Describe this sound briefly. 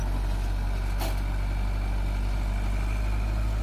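Kubota MU4501's four-cylinder diesel engine running steadily while pulling and driving a round baler.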